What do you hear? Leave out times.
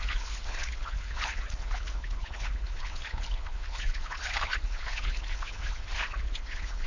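Water trickling and bubbling, with many irregular small plops and drips over a steady low rumble.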